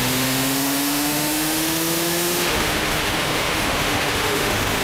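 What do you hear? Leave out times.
Motorcycle engine heard from on board the bike, repeatedly rising in pitch as it accelerates and dropping back at each gear change, under a steady rush of wind noise.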